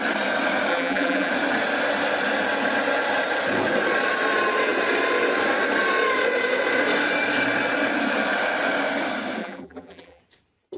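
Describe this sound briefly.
Electric router motor running steadily while its bit bores into a stack of glued wooden discs, with a steady high whine and a pitch that wavers briefly under load in the first run.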